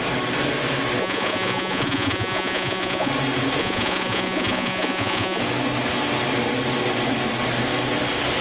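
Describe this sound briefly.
Large 1:5 scale Vario-Helicopter Bell 430 radio-controlled model helicopter in flight: its rotors and drive make a steady whirring whine. The pitch shifts a little as it manoeuvres.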